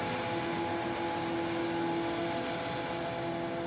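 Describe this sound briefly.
Tour coach's diesel engine pulling hard up a steep hill, a steady engine note that grows louder as the bus passes close, with a hiss at its loudest.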